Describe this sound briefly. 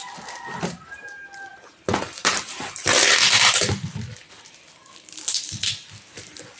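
Cardboard parcel being torn open by hand: rough ripping and scraping of the cardboard and tape in irregular bursts.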